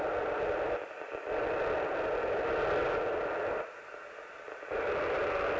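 FM radio static from the Yaesu FT-817's speaker tuned to the AO-51 satellite downlink, a loud steady hiss between stations' transmissions. It drops quieter twice, briefly about half a second in and for about a second near three and a half seconds in.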